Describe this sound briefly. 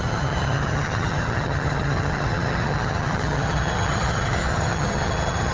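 Electric coaxial RC helicopter (eSky Big Lama) in flight: a high motor-and-gear whine that rises and falls in pitch now and then over a steady rushing rotor noise.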